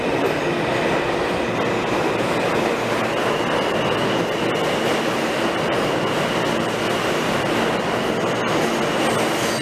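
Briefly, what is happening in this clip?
New York City subway train running into the station and past along the platform: a loud, steady rumble of steel wheels on rail. A thin, high wheel squeal rides over it and shifts pitch a few times.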